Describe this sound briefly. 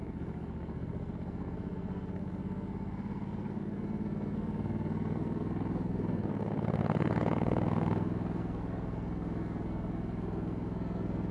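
Stock-exhaust Honda Africa Twin 1100 DCT parallel-twin engine under way, its pitch climbing and falling with the throttle and the shifts of the dual-clutch gearbox.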